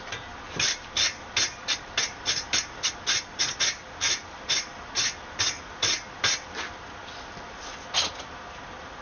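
Hand wire brush scrubbing hot 5160 spring steel on the anvil: about seventeen quick, harsh scraping strokes at two to three a second, then one more near the end. It is cleaning scale off the forge-weld joint.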